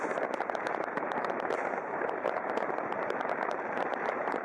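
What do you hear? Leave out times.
Many fireworks and firecrackers going off at once: a dense, unbroken crackle and popping, with sharper single bangs scattered throughout.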